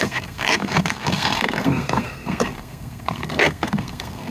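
Plastic in-channel vent visor being pressed by hand into a truck door's rubber window channel: irregular short scrapes and clicks of plastic rubbing against rubber trim.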